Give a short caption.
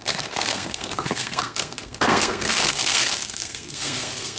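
Plastic wrapping crinkling and tearing as a trading-card box's shrink-wrap and a glossy black plastic pack are pulled open by hand.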